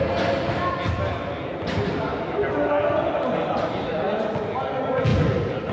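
Small balls bouncing off a sports-hall floor and wall, a few sharp thuds that echo in the large hall, over indistinct voices.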